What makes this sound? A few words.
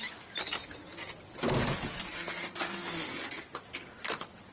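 door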